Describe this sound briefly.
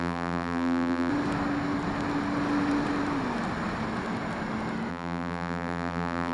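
Art-Tech Cessna 182 RC plane's electric motor and propeller whining steadily under a heavy rush of airflow, heard from a camera mounted on the plane.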